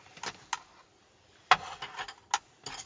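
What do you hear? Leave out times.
A spoon scraping and clicking against a metal mess tin while food is scooped up and eaten: scattered taps and short scrapes in clusters, with quiet stretches between.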